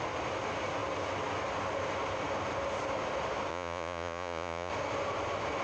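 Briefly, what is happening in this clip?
MTR M-Train electric multiple unit running through a tunnel, heard from inside the carriage: a steady rumble of wheels and running gear with a low hum.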